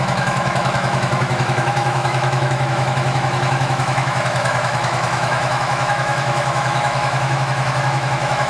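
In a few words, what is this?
motorcycle engine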